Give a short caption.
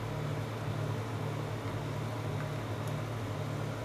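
Refrigeration unit of a rolled (fried) ice cream cold-plate machine running: a steady low hum with a regular pulsing.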